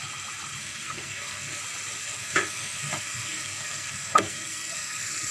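Chicken curry simmering and sizzling in a steel pot, with a steady hiss. Two sharp taps sound partway through, the second the louder.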